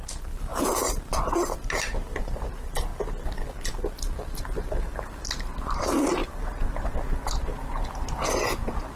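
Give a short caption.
Close-miked eating: a person chewing and slurping noodles, with irregular wet mouth clicks and several louder drawn-in slurps.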